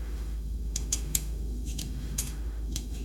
Sound effects > Objects / House appliances
FOODCook-Samsung Galaxy Smartphone, MCU Potato Peeler, Peel Potato Nicholas Judy TDC
A potato peeler peeling a potato.